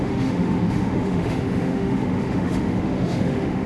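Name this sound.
rumble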